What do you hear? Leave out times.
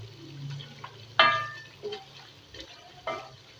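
Chicken pieces bubbling in hot oil in a coated pot while a wooden spatula stirs them, scraping and knocking against the pot several times.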